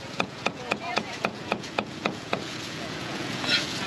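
A cleaver chops grilled beef on a thick round wooden chopping block in quick, even strokes, about four a second. It stops for about a second and a half past the halfway point, then starts again at the end.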